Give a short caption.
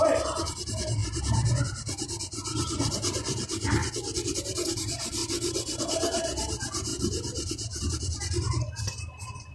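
Pencil shading on paper: faint, irregular scratchy strokes as graphite is scribbled back and forth across the sheet, over a low steady hum.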